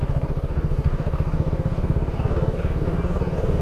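KTM 390 Duke's single-cylinder engine running steadily at idle, an even, fast-pulsing engine sound with no revving.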